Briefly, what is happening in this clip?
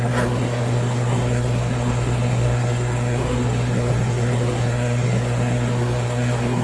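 Aluminum parts clinking as they are set on an aluminum plate.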